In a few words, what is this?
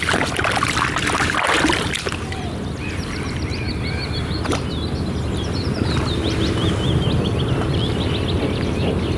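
wading splashes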